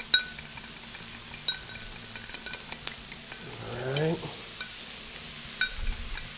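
A metal spoon stirring sauce in a small glass bowl, clinking sharply against the glass again and again with short ringing ticks. Under it runs a steady sizzle of peppers and onions frying on the hot griddle.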